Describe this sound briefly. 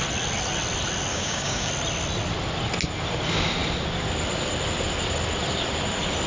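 Steady chirring of insects.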